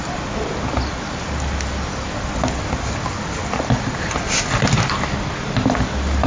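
Slider turtles (Trachemys scripta) crawling in a dry plastic tub, their claws and shells scraping and clicking on the plastic and the board: a scatter of light clicks, several close together about four and a half seconds in and again near six.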